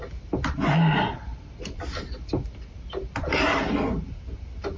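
Picture cards being handled on a table: scattered light clicks and taps, with two short noisy bursts, one about a second in and one about three and a half seconds in.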